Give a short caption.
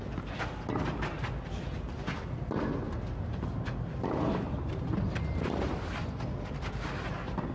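Tennis ball on a clay court.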